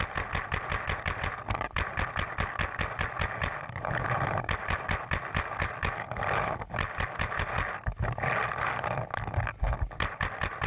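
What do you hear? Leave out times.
Paintball marker fire.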